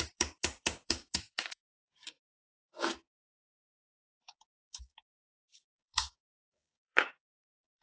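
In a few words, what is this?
metal tapping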